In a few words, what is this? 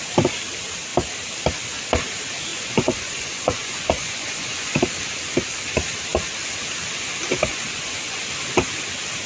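digging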